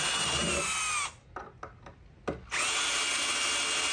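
Ryobi cordless drill boring through 1/4-inch aluminium plate, the motor whining steadily under load. About a second in it winds down and stops, with a few light clicks during the pause. It starts again just under three seconds in and runs steadily.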